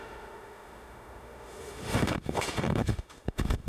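A Callaway Rogue Sub-Zero driver striking a golf ball with a solid strike about two seconds in. A quick run of sharp knocks and clatters follows for about a second and a half.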